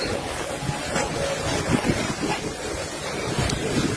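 Wind buffeting a handheld phone's microphone: a steady rushing, rumbling noise.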